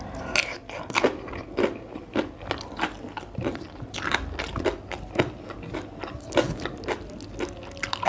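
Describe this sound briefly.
Close-miked biting and chewing of raw winged bean and other raw vegetables with sambal.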